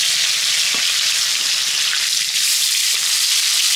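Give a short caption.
Rupchand fish pieces frying in hot oil in a metal kadai.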